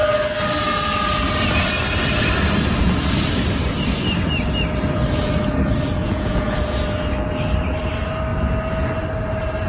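Electric motors and propellers of a twin-motor RC airplane on skis whining steadily as it lifts off and climbs away, the pitch rising slightly just as it leaves the ground. A low rumble runs underneath.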